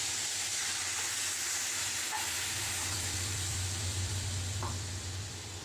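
Cubed potato, ridge gourd and drumstick pieces frying in oil in a steel kadai: a steady sizzle that slowly grows quieter, with a faint tick or two of the metal spatula.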